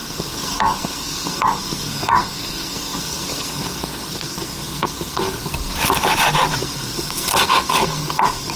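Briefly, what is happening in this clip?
Chef's knife cutting king oyster mushrooms, tofu and wild chives on a wooden cutting board.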